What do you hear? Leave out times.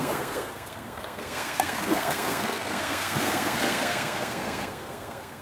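Small waves breaking and washing up a sandy beach, with wind buffeting the microphone.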